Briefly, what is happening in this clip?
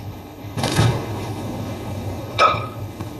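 Microwave oven: a sharp click.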